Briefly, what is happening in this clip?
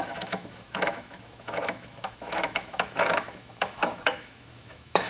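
Metal clinks and scrapes of a wrench working nuts down threaded steel rods to clamp a fibreglass mould, in a string of short irregular clicks.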